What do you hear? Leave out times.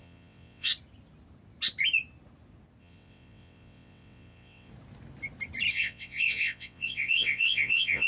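Sooty-headed bulbul calls.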